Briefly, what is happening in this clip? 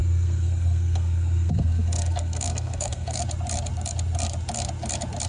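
Hand tools on a valve spring compressor bolted to the engine head: a few sharp metal clanks.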